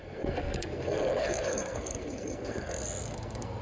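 Fishing rod and reel being handled: a few faint clicks in the first second, then a soft mechanical rattle.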